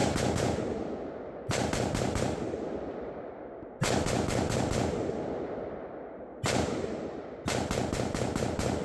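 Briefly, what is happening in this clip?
AR-15 rifle fired rapidly in about six quick strings of shots, some single and some of four or more shots close together. Each string trails off in a long echo.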